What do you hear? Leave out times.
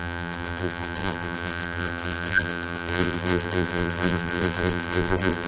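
Hand Phillips screwdriver backing a screw out of a plastic trim cover.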